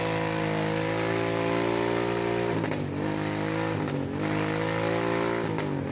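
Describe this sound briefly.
Motorcycle engine revving hard, held at high revs.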